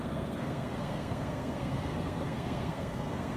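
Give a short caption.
Inside the cabin of an Embraer ERJ-145 climbing after takeoff: the steady, unbroken noise of its two rear-mounted Rolls-Royce AE 3007 turbofans at climb power, deep and even, with faint steady whining tones above it.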